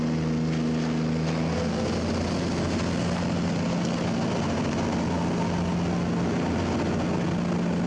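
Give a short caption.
Crawler excavator's diesel engine running steadily, its note shifting a few times as the load changes.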